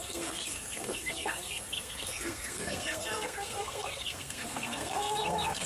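A crowd of young chicks peeping continuously, many short, high, falling peeps overlapping, with lower-pitched chicken calls joining in and growing louder near the end.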